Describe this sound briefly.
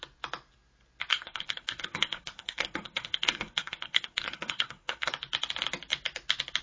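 Typing on a KBDfans Tofu 65% aluminium keyboard with Everglide Dark Jade Black tactile switches lubed with Krytox 205g0, on an aluminium plate with GMK keycaps.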